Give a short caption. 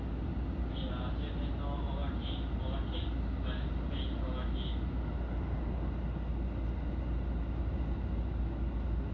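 JR Central 313 series electric train running along the track, heard from the driver's cab: a steady rumble of wheels on rail with a few sharp clicks.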